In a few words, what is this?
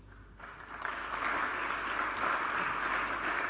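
applause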